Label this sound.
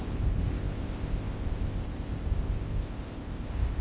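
ocean waves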